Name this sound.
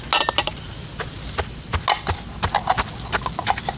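knocking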